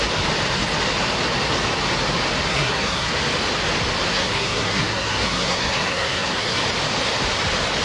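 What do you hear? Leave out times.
Floodwater rushing and churning along a flooded street in heavy rain, a loud, unbroken rush.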